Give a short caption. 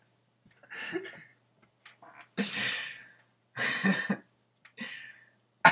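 Repeated coughing in about a dozen short bursts with pauses between them.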